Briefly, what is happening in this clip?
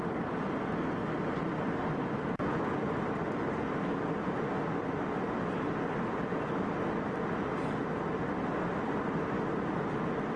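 Steady cabin noise of an Airbus A320-family jet airliner in flight, heard from a window seat: an even rush of engine and airflow noise.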